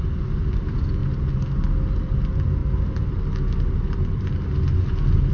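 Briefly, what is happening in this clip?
2000 Honda Accord EX engine running with no exhaust system, only a short open pipe, giving a loud, steady low rumble as the car creeps closer.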